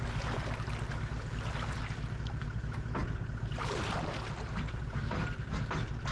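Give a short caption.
Steady low hum of the tow vehicle's engine idling under small waves washing on the beach.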